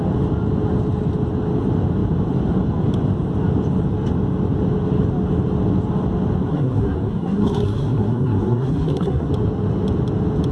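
Steady in-flight cabin noise of an Airbus A319: a constant engine and airflow roar with a steady hum beneath it, and a few faint ticks near the end.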